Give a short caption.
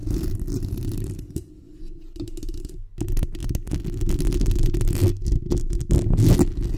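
Long nails and fingertips scratching and rubbing directly on the bare metal mesh grille of a desktop microphone, a loud, close, bassy scratching.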